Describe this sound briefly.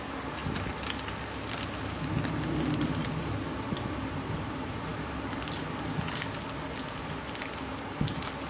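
A person chewing a crunchy snack close to the microphone: irregular sharp crunches and crackles.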